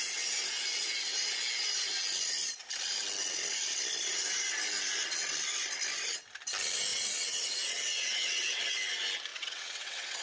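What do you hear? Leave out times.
Handheld angle grinder with an abrasive disc grinding the rusty steel of an old axe head.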